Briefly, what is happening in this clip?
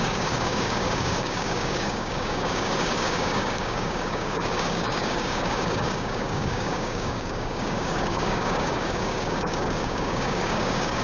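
Heavy tropical-storm rain pelting a car's windshield and roof, heard from inside the car, swelling and easing with the gusts.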